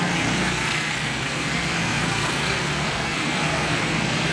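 Several go-kart engines running as karts lap an indoor track, a steady mechanical drone with no single engine standing out.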